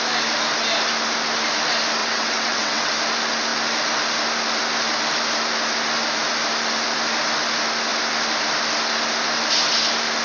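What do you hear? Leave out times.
Motorized skating treadmill running steadily: a constant motor hum at one pitch under a loud, even hiss from the moving belt.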